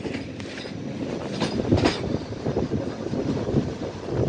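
Passenger train running along the track, heard from inside the carriage: a steady rumble under the floor with a few irregular sharp clicks of the wheels over the rails, two close together about two seconds in.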